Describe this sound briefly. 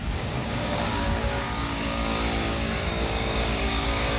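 Street traffic.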